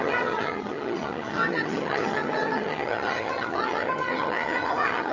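A crowd of many people talking over one another in a steady, continuous chatter of overlapping voices.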